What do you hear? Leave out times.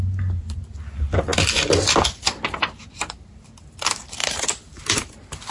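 Hands handling a rubber cling stamp and a clear plastic sheet.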